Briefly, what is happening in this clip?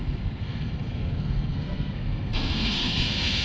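Snowboards sliding down a plastic-matted kicker ramp.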